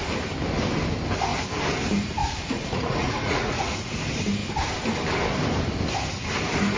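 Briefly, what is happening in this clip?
Full-electric 4-cavity PET blow moulding machine running its production cycle: a steady hiss of compressed air under the clatter of the mechanisms.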